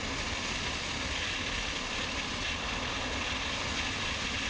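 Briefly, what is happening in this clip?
Freefall wind rushing over a skydiver's helmet-mounted camera microphone.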